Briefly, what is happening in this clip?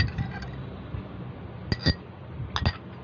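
Metal spoon clinking against glass bowls as softened butter is scraped out of a small glass bowl into a larger one: scattered sharp clinks, several in quick pairs, each with a short glassy ring.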